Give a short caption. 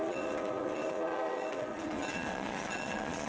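EMD GP-9 diesel locomotive sounding its multi-tone air horn in the grade-crossing pattern: two long blasts, a short one and a final long one.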